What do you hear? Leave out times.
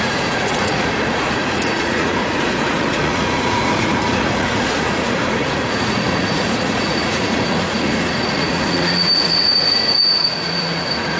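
CSX coal cars rolling past on the rails: a steady rumble of steel wheels on track.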